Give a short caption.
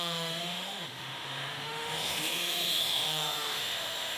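Several two-stroke underbone race motorcycles buzzing at high revs as they pass, their pitch rising and falling with throttle and gear changes.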